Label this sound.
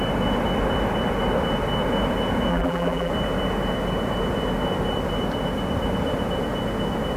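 freight train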